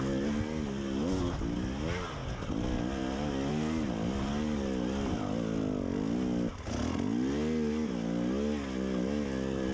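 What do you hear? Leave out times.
KTM enduro motorcycle engine revving up and down over and over, the throttle worked hard as the bike climbs over loose rock.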